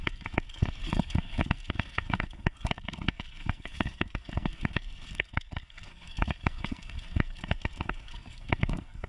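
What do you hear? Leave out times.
Mountain bike ridden fast over a dirt singletrack: many quick rattles and knocks from the chain and frame over bumps, over a steady low rumble of tyres on dirt.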